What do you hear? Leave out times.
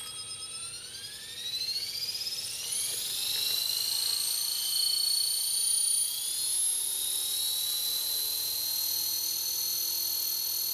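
Electric 450-size RC helicopter (EXI 450 Pro) spooling up.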